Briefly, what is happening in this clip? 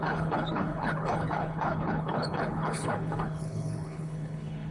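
Doosan tracked excavator's diesel engine running steadily.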